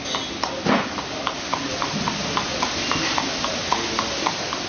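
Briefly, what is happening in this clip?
Horse walking on asphalt.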